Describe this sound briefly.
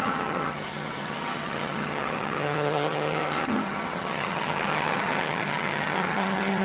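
Cars' engines running as they drive through a coned course and pass close by, the engine notes rising and falling with throttle.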